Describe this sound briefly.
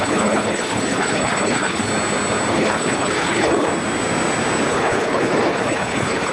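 Electric motor and spinning propeller of a Volantex Phoenix 1600 RC motor glider under power, heard from an onboard camera: a steady high whine that wavers slightly in pitch over a loud, even rush of propeller and wind noise.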